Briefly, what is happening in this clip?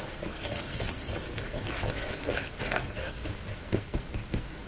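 A wooden stick stirring thick glitter paste made of wallpaper glue and glitter in a small jar: soft scraping and small clicks against the jar.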